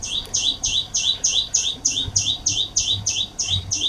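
A small bird chirping over and over at a steady pace, about three short rising chirps a second.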